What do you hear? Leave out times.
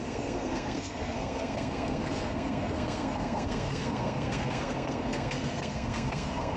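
Passenger train coach running along the track: a steady rumble of wheels on rail with frequent clickety-clack of the rail joints, heard from the rear of the train.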